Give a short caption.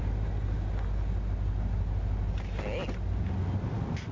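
A car driving slowly: a steady low rumble of engine and road noise heard from inside the cabin.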